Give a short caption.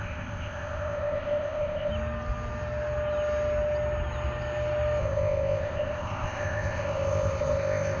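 64 mm electric ducted fan of a scratch-built RC F-117 jet flying overhead: a steady whine that drifts slightly up and down in pitch as it passes, with a low rumble underneath.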